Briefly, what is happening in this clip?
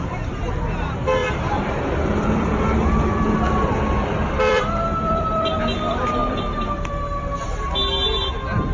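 Street traffic with car horns honking: short horn blasts.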